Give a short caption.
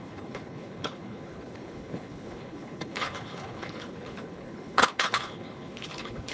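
Hinged wire grilling basket clinking and rattling as it is handled and closed over a thin flatbread dough: a run of light metallic clicks.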